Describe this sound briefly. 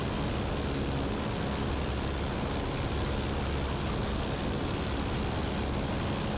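Walter Minor 4-III four-cylinder inverted inline engine and propeller of a Bücker Jungmann biplane running steadily at climb power just after takeoff, with a continuous rush of airflow over the outside-mounted microphone.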